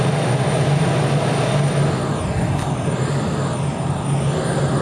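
Jet aircraft engines running steadily on an airfield apron: a continuous roar with a low hum and a constant high-pitched whine over it.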